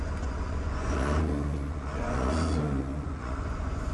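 Freightliner MT-55's 5.9-litre Cummins inline-six diesel idling steadily, heard from inside the cab as an even low rumble. Two brief louder swells of noise come about a second and two and a half seconds in.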